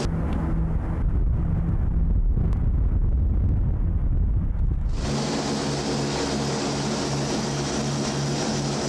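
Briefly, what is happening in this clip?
The four Wright R-3350 radial piston engines of a Boeing B-29 Superfortress running with a steady propeller drone. The sound changes abruptly several times as shots cut between the cockpit, the glazed nose and the bomber flying past.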